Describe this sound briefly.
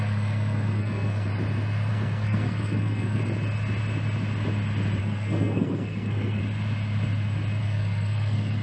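John Deere 8800i self-propelled forage harvester working under load, chopping grass and blowing it through its spout into a trailer driven alongside: a loud steady deep drone with faint steady high whines over it.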